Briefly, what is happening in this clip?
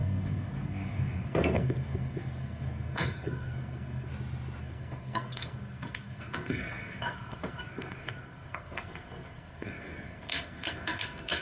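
Sharp metallic clinks and knocks of steel parts and tools handled at a shop press, during control arm bushing work.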